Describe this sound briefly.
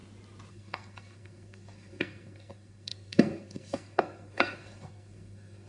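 A ceramic plate and a heavy cast metal cake mould knocking and clattering on a granite worktop as the cake is flipped out of the mould. The knocks are scattered.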